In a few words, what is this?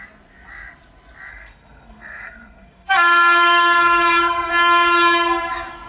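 train horn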